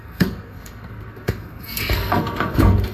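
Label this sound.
blender jug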